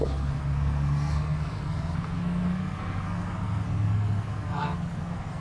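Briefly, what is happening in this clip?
Distant road traffic: a steady low drone in which the engine notes of passing vehicles rise and fade.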